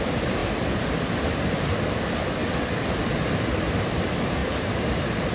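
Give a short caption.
Small mountain waterfall: white water cascading over boulders and rock ledges into a pool, a steady, unbroken rush.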